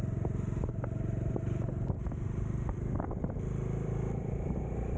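A road vehicle's engine running steadily on the move, with scattered sharp knocks over it.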